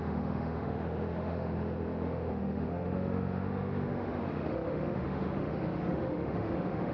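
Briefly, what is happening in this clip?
Off-road vehicle engines in a run of cut-together clips.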